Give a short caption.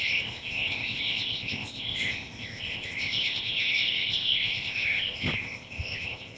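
Many birds chirping and chattering at once in a dense, continuous evening pre-roost chorus.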